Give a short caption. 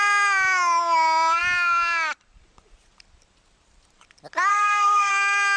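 Grey cat yowling.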